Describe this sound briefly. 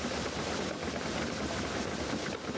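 WEIMA WLK6S single-shaft shredder tearing greenhouse plastic film into flakes: a steady dense rushing noise of the rotor cutting and the film rubbing.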